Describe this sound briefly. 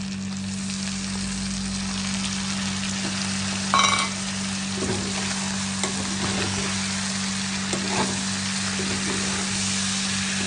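Chicken and onions sizzling in oil in a kadai while a metal spatula stirs and scrapes the pan.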